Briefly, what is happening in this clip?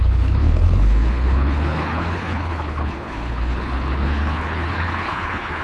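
Toyota GR Yaris on its stock resonated exhaust with the standard particulate filter, its turbocharged three-cylinder engine pulling hard past and away in several passes. The engine note swells and rises through the gears.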